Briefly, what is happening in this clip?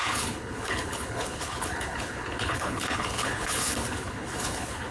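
Fabric ribbon rustling and rubbing as it is twisted and pushed down into the slot of a Bowdabra bow maker.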